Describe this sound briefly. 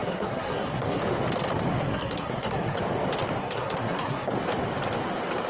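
Steady wind and sea noise around a small open fishing boat, with scattered light clicks and knocks as rope and a lobster pot are handled over the side.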